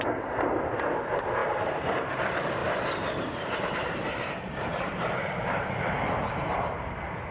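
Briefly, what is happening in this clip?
Jet noise from a Fairchild Republic A-10 Thunderbolt II's two General Electric TF34 turbofan engines as the aircraft flies past: a loud, steady rushing sound.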